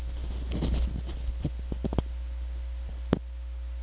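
A few sharp clicks and one louder knock near the end as the car's driver's door is opened, over a steady low rumble.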